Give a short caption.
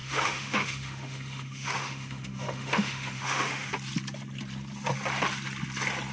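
Water poured from a paint pail into a rat burrow in a grassy canal bank, splashing and sloshing, with scattered short splashes over a steady low hum.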